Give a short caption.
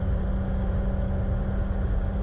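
Gyroplane in cruise flight: the engine and pusher propeller drone steadily at one even pitch, mixed with rushing wind noise.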